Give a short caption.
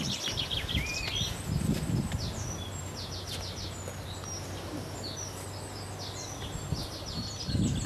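Small songbirds chirping and singing, many short twittering calls and trills, over irregular low rumbles of wind on the microphone.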